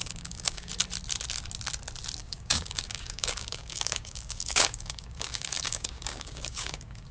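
A trading-card pack's crinkly wrapper being torn open and handled, a dense run of sharp crackles, with two louder rips about two and a half and four and a half seconds in.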